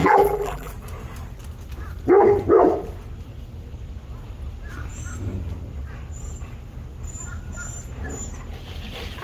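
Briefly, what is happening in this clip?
A dog barking in short, loud barks.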